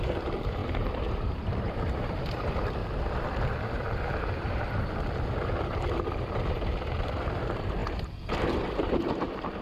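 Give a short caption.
A 2021 Polygon Siskiu N7 mountain bike rolling along a dirt trail, with wind rumbling on the camera microphone over the rattle of tyres and bike.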